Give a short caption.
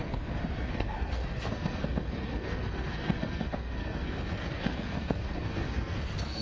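Freight train cars, covered hoppers and tank cars, rolling past close by: a steady rumble of steel wheels on the rails.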